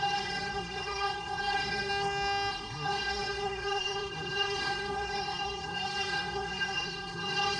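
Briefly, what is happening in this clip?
StyleCNC STM1325 CNC router's spindle running at a steady high pitched whine while its bit carves a 3D relief into a wooden board. A low uneven rumble from the cutting runs underneath.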